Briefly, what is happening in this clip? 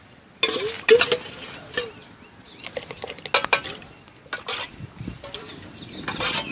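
A steel ladle and metal cooking pots clinking, knocking and scraping in scattered, irregular strokes.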